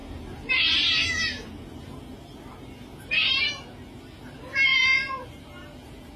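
A cat meowing three times, short calls spaced a couple of seconds apart, after two brief knocks at the start.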